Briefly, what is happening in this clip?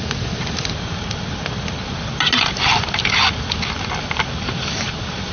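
Wood campfire burning with a steady low rush of flames, broken by sharp crackles and pops.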